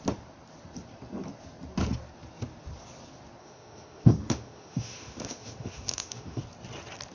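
Pink slime being stretched, squished and pressed onto a table: scattered small clicks and squelches, with a few thumps, the loudest about four and a half seconds in.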